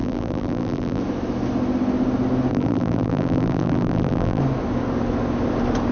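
Vehicle engine running steadily, a low hum that shifts slightly in pitch a couple of times and dips a little a few seconds in.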